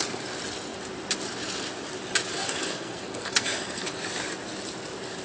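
Steady running hum of a concrete boom pump truck's engine and pump, with a few sharp taps and scrapes from shovels and hand tools working wet concrete on the slab.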